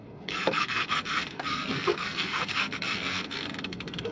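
Fishing reel's drag paying out line in a fast, steady clicking buzz as a hooked striped bass pulls against the bent rod. It starts about half a second in.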